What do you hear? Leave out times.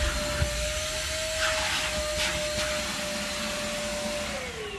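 Vacuum cleaner motor running with a steady whine and rushing air.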